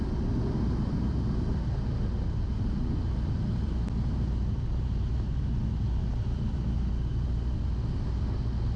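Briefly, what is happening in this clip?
Small high-wing airplane's engine and propeller droning steadily, heard from inside the cabin with rushing wind.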